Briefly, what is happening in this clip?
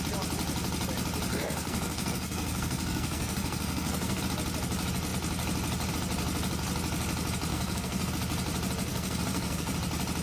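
Miniature hand-built V8 aircraft engine running steadily at one constant speed, driving its propeller.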